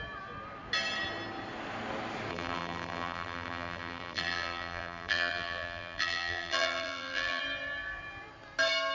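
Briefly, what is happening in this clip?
Three church bells tuned to a C-sharp Phrygian scale, swung in the Ambrosian system, ringing a solemn peal. The strikes come in quick clusters of several strokes.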